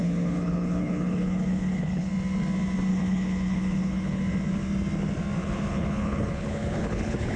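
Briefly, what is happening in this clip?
Yamaha sport motorcycle's engine pulling hard at track speed, recorded onboard with wind rushing over the microphone.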